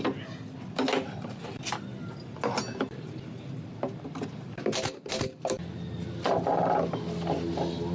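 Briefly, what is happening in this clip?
Wooden strips knocking and clacking as they are picked up and laid down on a wooden workbench.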